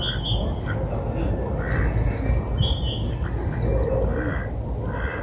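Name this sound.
bird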